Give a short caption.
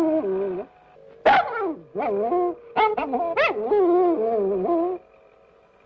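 A small dog whining and yipping.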